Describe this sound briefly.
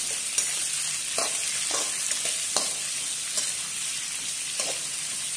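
Sliced onions and shallots sizzling in hot coconut oil in a wok.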